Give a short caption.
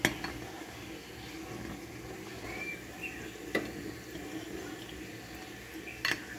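A ladle clinking against a glass casserole dish as thick pearl millet porridge is stirred and ladled up and poured back, with several sharp clinks spread over a steady low background noise.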